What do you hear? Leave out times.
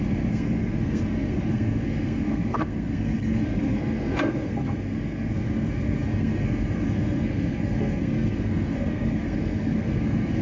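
An engine running steadily, a low hum with a steady drone, with about ten sharp metallic clinks and knocks scattered through it from tools and chain being worked on heavy steel.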